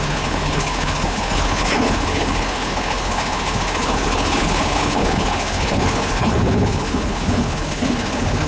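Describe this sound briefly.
Side-loading recycling truck running with its hydraulic bin-lifting arm at work: a steady engine and pump hum, broken by about five sharp clunks as wheelie bins are lifted, tipped into the hopper and set back down.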